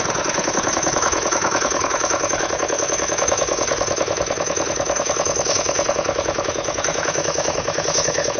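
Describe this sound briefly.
Jensen #20G toy live steam engine running steadily under steam, driving its small generator: a fast, even mechanical rattle of the running engine under a constant high steam hiss.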